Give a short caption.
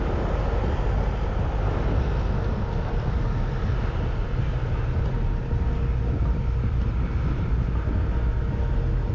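Steady low road and engine rumble of a vehicle driving through city traffic.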